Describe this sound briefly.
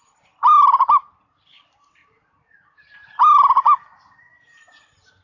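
Zebra dove (perkutut) cooing.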